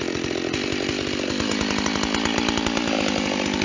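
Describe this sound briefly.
FarmerTec G388 (a clone of the Stihl MS380) two-stroke chainsaw running steadily under load, cutting through a log and taking a round off it.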